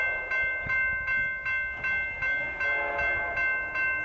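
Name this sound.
train horn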